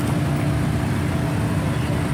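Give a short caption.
A steady low engine rumble with a constant hum.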